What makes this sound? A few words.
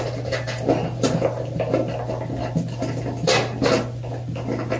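screwdriver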